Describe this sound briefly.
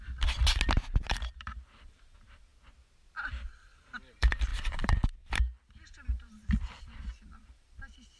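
Handling noise from a handheld camera: a steady low rumble with several sharp knocks.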